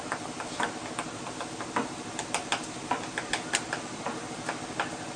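Himalayan woodpecker pecking at a bare branch: faint, irregular taps, a few a second, most closely bunched in the middle.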